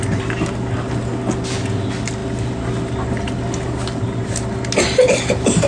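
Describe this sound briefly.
A knife and hands gutting a fresh tilapia: scattered clicks and wet handling sounds.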